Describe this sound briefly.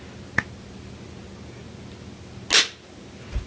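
Three sharp hand claps.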